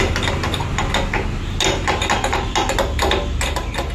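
A small bottle of fuel additive held upside down in a motorcycle's fuel filler neck, draining into the tank with irregular clicking glugs, several a second, which stop a little after four seconds in.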